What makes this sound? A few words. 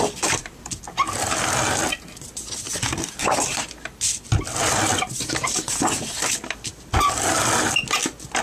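tape gun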